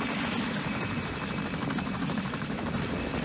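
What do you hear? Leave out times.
Mi-2 helicopter flying low overhead and hovering.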